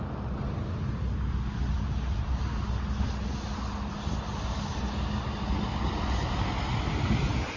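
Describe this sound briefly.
Tractor-trailers passing on an interstate highway: steady engine drone and tyre rush.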